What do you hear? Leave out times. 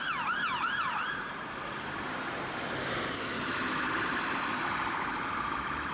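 Emergency sirens on the street.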